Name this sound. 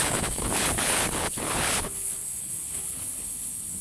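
welder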